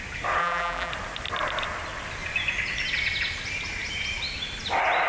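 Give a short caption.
Deer barking.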